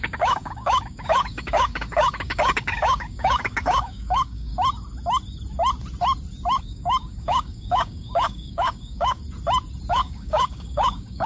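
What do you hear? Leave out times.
White-breasted waterhen (ruak-ruak) calling.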